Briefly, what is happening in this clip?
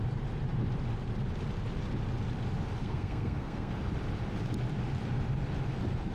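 Strong gale wind buffeting the microphone: a loud, steady rumbling rush, with the storm surf breaking behind it.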